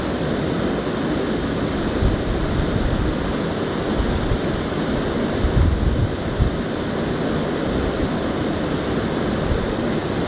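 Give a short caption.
Steady rushing of a river current, with occasional low buffets of wind on the microphone.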